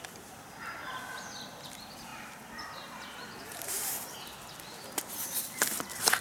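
Open-air background with a few faint bird chirps, then a quick run of sharp clicks and knocks near the end as a sneaker is handled and moved over its cardboard box.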